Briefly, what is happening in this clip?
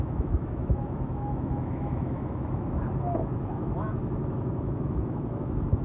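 Steady low rumble of a running motor, mixed with wind buffeting the microphone.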